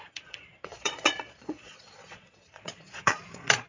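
Metal spatula and metal kadai clinking and scraping as the pan of thick cooked jaggery syrup is taken off the fire and stirred. There are several sharp metallic clinks, a few of them ringing briefly, and the loudest come near the end.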